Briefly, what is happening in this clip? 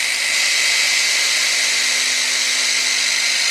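Electric polisher with a foam pad running steadily with a high whine, pressed on painted motorcycle bodywork. It is working medium compound to polish out swirl marks.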